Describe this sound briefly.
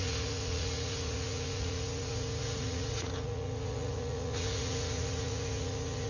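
Plasma cutter cutting sheet metal: a loud, steady hiss of the air-plasma arc in several stretches.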